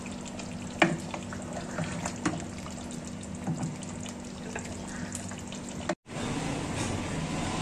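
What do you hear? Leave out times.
Curry sizzling in an open steel pressure cooker while a wooden ladle scoops and knocks against the pot.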